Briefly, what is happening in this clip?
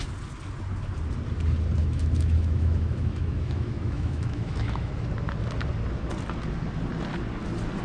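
Outdoor background.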